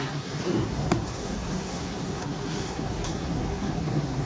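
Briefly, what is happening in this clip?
Light-rail tram car running, heard from inside the car.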